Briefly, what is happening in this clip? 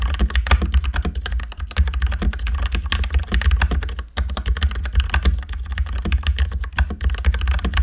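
Fast, continuous typing on a Royal Kludge RK68 65% mechanical keyboard with hot-swap brown switches whose stems have been lubed. It is a typing sound test of the modded board.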